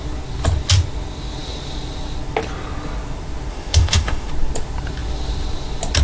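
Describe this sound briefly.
Computer keyboard keys and mouse buttons clicking: about a dozen sharp, separate clicks at irregular intervals.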